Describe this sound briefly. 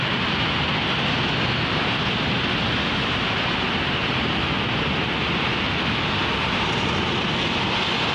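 Steady wash of distant city traffic noise carrying into an open-sided concrete parking garage.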